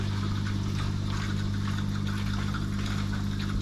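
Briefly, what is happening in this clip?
Aquarium pump humming steadily, with water running in the tank.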